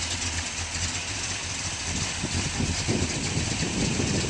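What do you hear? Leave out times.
1961 Ford Starliner's engine idling steadily, with an even low pulsing exhaust note.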